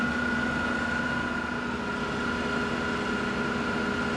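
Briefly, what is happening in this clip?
Cazeneuve HB500 geared-head centre lathe running steadily while turning a spinning workpiece, with a steady machine whine over an even mechanical hum.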